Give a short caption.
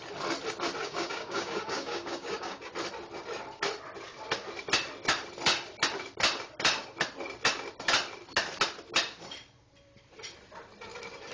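Small metal-framed child's chair scraping and juddering across a concrete floor as a toddler pushes it.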